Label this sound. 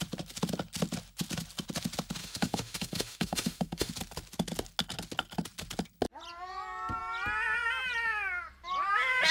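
kitten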